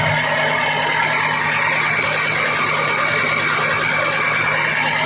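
Maruti Gypsy's 1.3-litre four-cylinder petrol engine idling with a steady, even hum.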